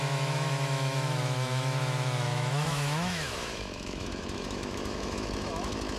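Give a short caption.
Two small two-stroke hobby chainsaws, a Husqvarna and a Makita, cutting through logs side by side at full throttle. There are three long cuts.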